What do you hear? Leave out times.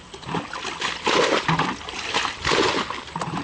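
Muddy water being bailed out of a shallow ditch with a plastic bucket: repeated scooping splashes and poured water sloshing out onto the bank.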